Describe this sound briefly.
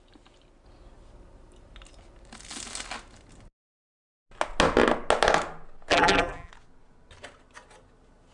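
Eating and handling sounds: scattered small crunches, clicks and rustles. After a brief cut-out in the sound, several louder handling noises.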